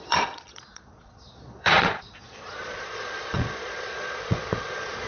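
Two sharp clinks of kitchen utensils against a bowl, then a small electric kitchen appliance motor starts about two seconds in and runs steadily with a thin whine, with a few light knocks over it.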